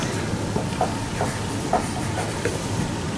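Soft, irregular small clicks and taps, about eight of them, from fingers and fingernails handling tiny dough dango balls on a wooden toothpick, over a low steady hum.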